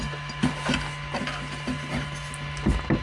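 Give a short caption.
Small desktop CNC mill's stepper-driven axis jogged in small increments, giving scattered light clicks and ticks over a faint steady hum.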